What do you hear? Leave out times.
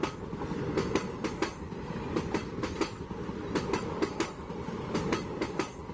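ALCO WDM3D diesel locomotive passing close by at speed.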